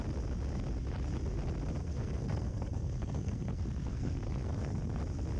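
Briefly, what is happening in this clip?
Continuous heavy wind noise buffeting the microphone while riding a Kawasaki Ninja 300 at highway speed, with the bike's running noise underneath.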